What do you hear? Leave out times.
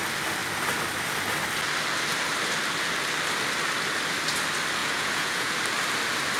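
Steady monsoon rain falling on trees and balcony plants: an even hiss with the odd faint drop tick.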